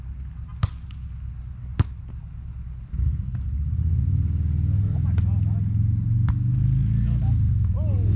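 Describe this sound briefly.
Volleyball being struck by hands and forearms during a rally.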